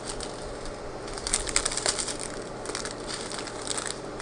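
Small plastic bags of diamond-painting rhinestones handled and shaken: crinkling plastic with a dense, continuous crackle of the tiny drills shifting inside.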